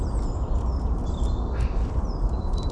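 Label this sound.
songbird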